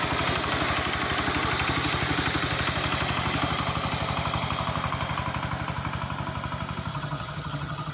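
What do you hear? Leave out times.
Single-cylinder diesel engine of a Kentavr MB 1010DE-6 walk-behind tractor running steadily under load while it pulls a rake attachment along the potato rows.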